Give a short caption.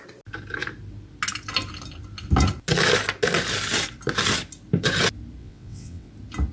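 Chef's knife slicing through raw pork belly on a plastic cutting board, with repeated cutting strokes and taps on the board.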